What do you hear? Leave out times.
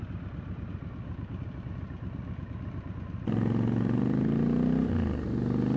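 Triumph Scrambler 1200 XC's 1200 cc parallel-twin engine idling at a standstill.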